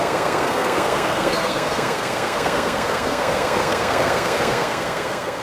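Water rushing steadily along a stone-lined falaj irrigation channel, a little quieter near the end.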